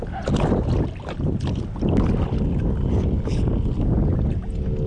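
Wind rumbling on the microphone, with scattered knocks and clatter as a plastic bait bucket and gear are handled on a kayak deck.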